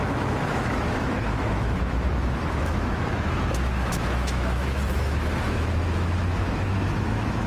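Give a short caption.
Street traffic: a steady low engine rumble from road vehicles.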